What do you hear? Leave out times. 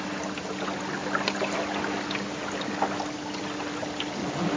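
A small boat's motor humming steadily at low speed, with faint water splashing against the hull.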